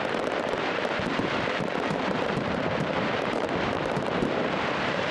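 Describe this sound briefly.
Fireworks display in a dense barrage: aerial shells bursting and crackling in rapid succession, loud and continuous with no pauses between reports.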